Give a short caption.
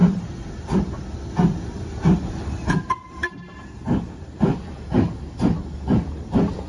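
LMS Ivatt Class 2MT 2-6-2 tank engine No. 41241 pulling away with its train.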